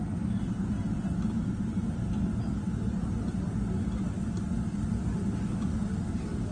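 Steady low rumble of a Korean barbecue table grill's built-in exhaust fan, drawing smoke down through the vented ring, with a hiss of meat sizzling on the grill plate. A few faint clicks of metal tongs are heard.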